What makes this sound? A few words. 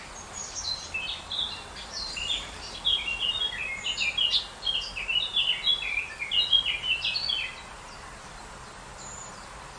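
songbird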